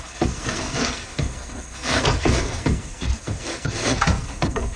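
Irregular wooden knocks and bumps from a framed stud wall being slid and pushed into place on a wooden floor deck.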